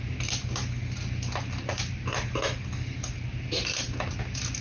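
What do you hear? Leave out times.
Scattered light clicks and taps of a plastic laptop palm rest and keyboard assembly being handled and turned over, a few sharper knocks among them, over a steady low hum.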